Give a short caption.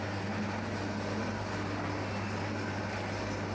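HP LaserJet Enterprise M725 multifunction printer running with a steady low hum and a fainter tone pulsing on and off at even spacing.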